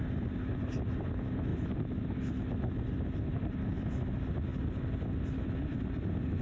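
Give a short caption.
BMW G310 R's single-cylinder engine running at a steady highway cruise, its note held at one pitch, under a constant rush of wind and tyre noise.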